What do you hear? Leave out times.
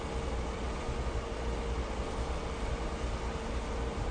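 John Deere combine running steadily, a heavy low rumble with a constant whine.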